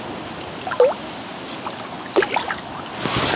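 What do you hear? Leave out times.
Lake water splashing and sloshing as a carp is released from a sling in the margin.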